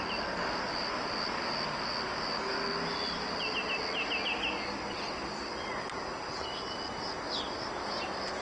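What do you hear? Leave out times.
Crickets chirping steadily in a continuous pulsing chorus.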